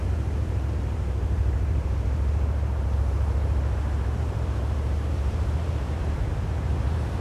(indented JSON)
{
  "title": "Lithuania, near Utena, from under the hay",
  "date": "2012-10-05 15:10:00",
  "description": "it's going to drizzle and I hid a recorder under a pile of hay..tractor working in the distance...",
  "latitude": "55.55",
  "longitude": "25.56",
  "altitude": "101",
  "timezone": "Europe/Vilnius"
}